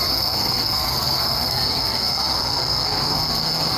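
Steady chorus of crickets, one continuous high trill that does not let up.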